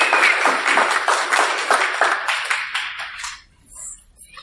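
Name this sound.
applause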